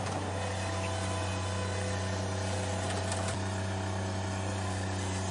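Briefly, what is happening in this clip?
Bobcat MT85 mini track loader's diesel engine running at a steady pitch while the machine scoops and moves gravel.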